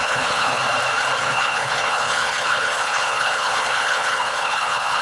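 GB National ST 830 food processor's motor running steadily at speed, its chopping blade mincing raw beef: a steady whine over a low hum.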